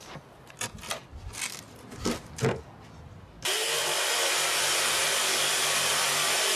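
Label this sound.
jigsaw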